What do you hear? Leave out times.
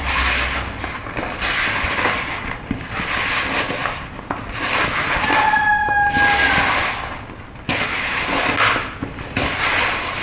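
Hands kneading and squeezing butter with powdered sugar in a plastic bowl.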